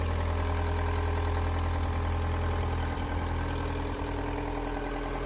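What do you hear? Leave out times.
Linde H25 forklift's engine running steadily as the truck is driven.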